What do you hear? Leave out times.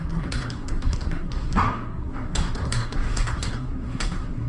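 Typing on a computer keyboard: quick, irregular key clicks, over a low steady hum.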